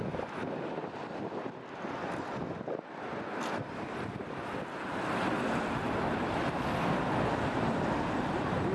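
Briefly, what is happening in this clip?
Mi-8-family military helicopters flying overhead: a steady drone of turbines and rotors, mixed with wind buffeting the microphone. The level dips briefly a few times.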